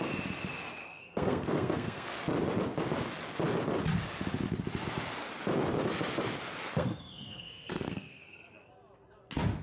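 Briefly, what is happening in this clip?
Fireworks display.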